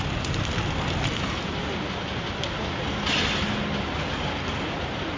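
Bonfire of wood stacked with seized antlers, horns and ivory burning: a steady rush of flame with sharp crackles and pops, and a louder flare-up about two and a half seconds in.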